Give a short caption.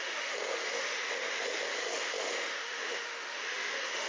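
Electric hand mixer running steadily through a thick, lumpy batter in a stainless steel bowl, its motor whirring with a faint high whine, while the beaters knock and scrape irregularly against the bowl.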